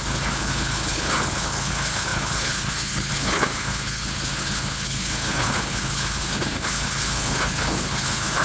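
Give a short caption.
Pressure washer running: a steady engine drone under the loud hiss of the spray wand blasting degreaser-coated concrete steps.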